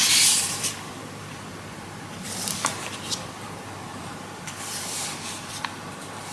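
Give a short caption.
Paper pages of a sticker-decorated notebook turned and smoothed flat by hand.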